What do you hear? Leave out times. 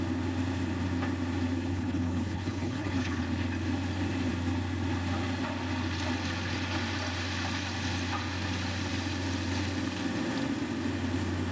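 Heavy diesel engines of a Demag H95 hydraulic shovel working at the rock face and a FAUN K85.5 dump truck standing by, running steadily and loud, with a few brief clatters of rock now and then.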